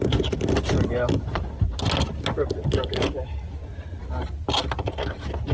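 A steel wire cable being worked through a car's rear-window rubber gasket with a screwdriver: scraping and rubbing with a scatter of sharp metallic clicks and knocks, the loudest about two to three seconds in.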